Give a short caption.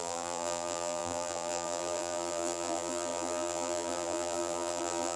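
Line-spooling rig winding 130 lb hollow-core braid onto an Avet LX Raptor reel.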